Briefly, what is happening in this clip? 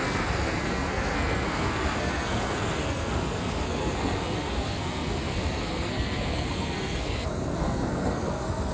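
Tall, fast mountain waterfall plunging onto rocks.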